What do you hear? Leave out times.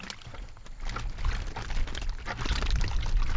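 Live bluegill and crappie poured out of a plastic bucket onto a wire-mesh fish basket: a continuous run of wet slaps, flops and clicks as the fish and water tumble out and land on the mesh.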